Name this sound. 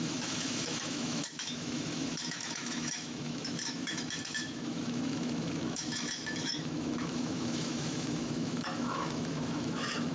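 griddle frying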